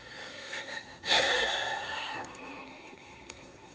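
A man's sudden loud breath out about a second in, fading away over about a second.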